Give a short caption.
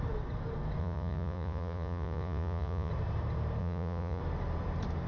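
Semi-truck diesel engine running, heard from inside the cab as the truck pulls away and goes up through the gears.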